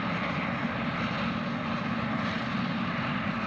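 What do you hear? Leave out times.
Forage harvester and tractors at work in a silage field.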